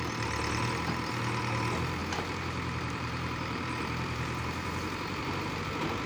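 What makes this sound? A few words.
backhoe loader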